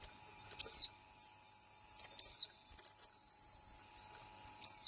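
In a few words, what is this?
white-eye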